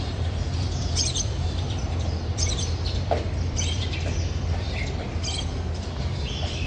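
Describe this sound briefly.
Birds chirping: many short, high chirps scattered irregularly, over a steady low hum.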